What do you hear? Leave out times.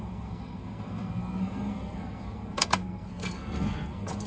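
Car starter motor cranking weakly and slowly without the engine catching, powered by a 3S lithium-polymer RC battery through diode jumper cables that cannot feed it enough current. A few sharp clicks come along the way.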